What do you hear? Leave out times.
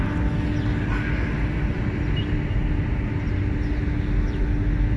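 Steady drone of a distant engine.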